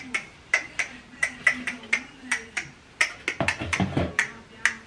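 Quick, uneven clicks and clacks, a few each second, from small hard decorations being handled and set down while being sorted, with a duller knock or rustle a little past halfway.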